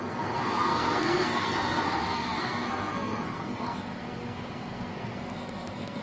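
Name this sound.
CNC lathe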